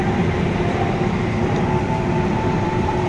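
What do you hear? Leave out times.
Steady mechanical drone and rumble with a few held humming tones, unchanging throughout.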